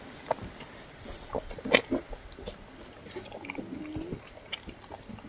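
A dog chewing and crunching raw meat scraps off the ground: faint, scattered wet clicks and crunches.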